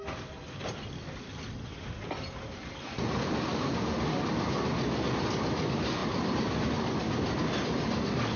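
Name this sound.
electric train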